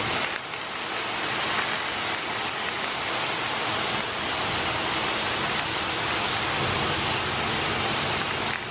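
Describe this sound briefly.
Steady, loud machinery noise with no clear rhythm, with a few brief sharp crackles from plastic sachets being torn open and handled.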